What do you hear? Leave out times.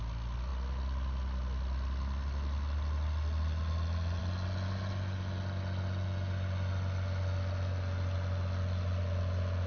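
Large farm tractor's diesel engine running at low, steady speed.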